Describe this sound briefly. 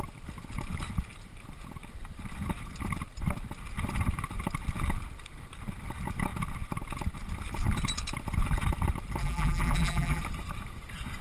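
Mountain bike riding fast down a dirt singletrack: a steady rumble and rattle of tyres and bike over the rough trail, with sharper knocks as the wheels hit bumps and a small log crossing.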